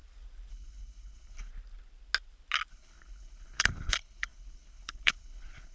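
Climbing noise on a tree: a string of sharp scrapes, snaps and knocks from hands and shoes on bark and branches, loudest near the middle, over a steady low rumble.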